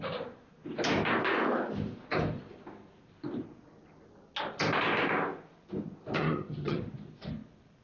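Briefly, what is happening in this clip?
Foosball game in play: the hard ball and the rod-mounted player figures hitting each other and the table in irregular bursts of sharp knocks and clacks, with short quiet gaps between the exchanges.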